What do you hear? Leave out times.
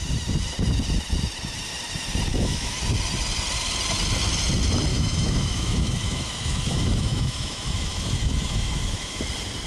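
Radio-controlled monster truck's motor and gears whining as it tows a loaded sled over snow.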